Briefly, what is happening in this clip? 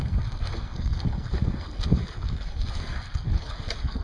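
Wind buffeting the microphone with a low rumble, over irregular splashing and lapping of water along the hulls of small sailboats under way.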